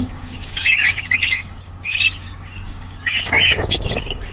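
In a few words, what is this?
bird chicks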